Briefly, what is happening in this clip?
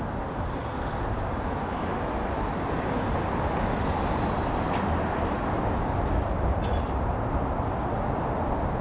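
Steady city road traffic noise.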